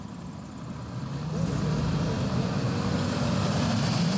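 Toyota Land Cruiser 100-series engine revving under load as the wheels churn through deep mud, building steadily louder to a peak near the end, with the hiss of mud and water spray rising with it.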